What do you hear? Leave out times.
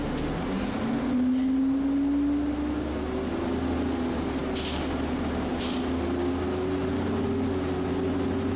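Interior sound of a Nova Bus transit bus under way.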